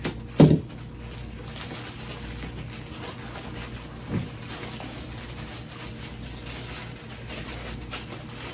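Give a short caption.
A plastic poly mailer bag being slit open and handled, with crinkling and rustling and small clicks throughout.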